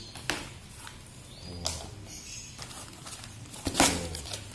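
Cardboard box flaps being handled and folded open, a few short rustles and scrapes of cardboard, the loudest about three and a half seconds in.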